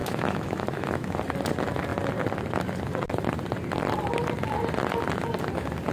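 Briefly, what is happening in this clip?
Rain falling on brick and concrete, heard as a dense, steady patter of many separate drops striking close by.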